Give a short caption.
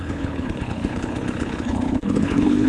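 Dirt bike engine running under way on a rough trail, its pitch rising and falling as the throttle opens and closes.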